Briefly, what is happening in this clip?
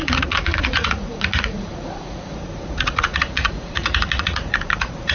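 Typing on a computer keyboard.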